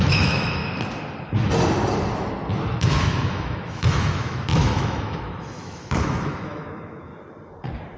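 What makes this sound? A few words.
basketball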